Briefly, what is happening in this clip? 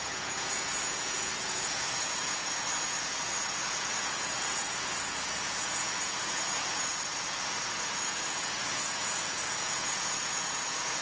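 A fishing trawler's engine running steadily under way, a constant drone with a steady hiss over it.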